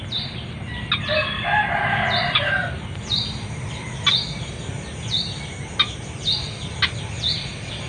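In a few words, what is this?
rooster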